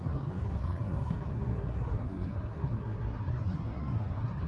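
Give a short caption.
Steady outdoor background rumble, like distant road traffic, with a few faint short high chirps scattered through it.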